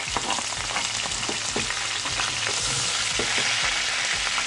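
Sliced red onions sizzling in hot palm oil in a non-stick pan, with small ticks and scrapes of a wooden spatula stirring them. The loud, steady frying hiss drops suddenly just before the end.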